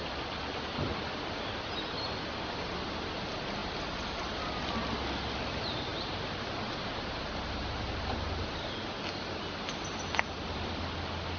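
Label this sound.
songbird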